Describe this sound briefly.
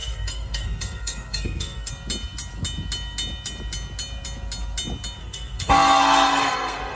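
Safetran mechanical crossing bell ringing in steady, rapid strikes while an approaching Union Pacific locomotive sounds its horn.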